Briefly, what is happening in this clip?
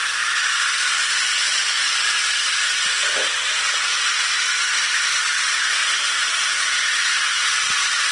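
A steady, even, high-pitched hiss that starts abruptly and cuts off abruptly, with a few faint knocks under it.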